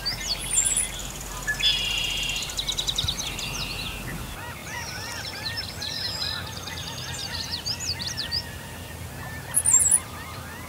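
Several songbirds calling and singing together: mixed chirps, trills and thin high whistles, with a run of repeated short notes in the second half.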